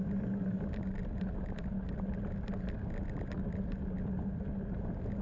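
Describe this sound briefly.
Steady loud rumble of a gravel bike riding over rough ground, its tyres and frame rattling, with scattered small ticks and clatters throughout and wind on the microphone.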